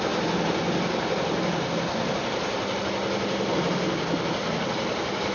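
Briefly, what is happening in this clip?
A steady machine drone like a running engine.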